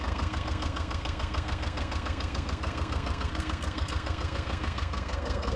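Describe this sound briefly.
Tomo Vinković TV-731 tractor engine running steadily with a fast, even pulsing.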